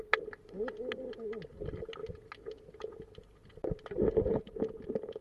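Muffled underwater sound from a submerged camera: a wavering, voice-like hum that swells about three and a half seconds in, over many scattered sharp clicks.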